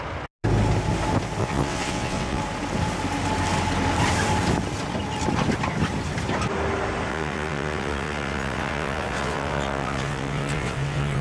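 Old military Jeep's engine running as it drives across a harvested rice paddy, heard from on board, with frequent knocks and rattles. The engine tone grows steadier and stronger near the end.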